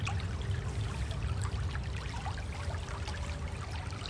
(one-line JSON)
{"title": "Soldiner Kiez, Wedding, Berlin, Deutschland - At the small river Panke, Berlin - Water sounds and aircraft passing by", "date": "2012-11-10 12:40:00", "description": "Plätschernde Panke, überlagert vom Geräusch eines Flugzeugs.", "latitude": "52.56", "longitude": "13.38", "altitude": "46", "timezone": "Europe/Berlin"}